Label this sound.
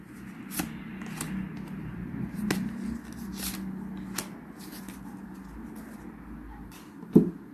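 playing cards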